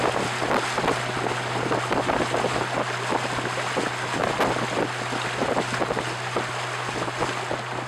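Small motorboat under way on choppy sea: a steady engine hum under irregular slaps and splashes of water against the hull, with wind buffeting the microphone.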